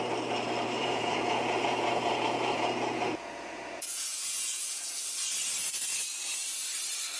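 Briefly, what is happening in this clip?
Vertical band saw running and cutting thin aluminium sheet, in several stretches that start and stop abruptly, with a steady low motor hum under parts of it.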